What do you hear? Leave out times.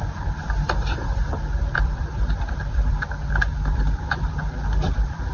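Hens settling on a roost for the night: faint, scattered small clicks and rustles over a low steady hum.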